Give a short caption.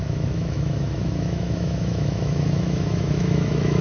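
Steady engine hum of motor traffic.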